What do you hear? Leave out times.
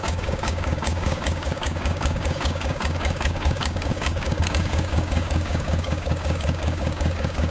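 Single-cylinder diesel engine of a two-wheel walking tractor running under way while it pulls a trailer, an even, fast chugging.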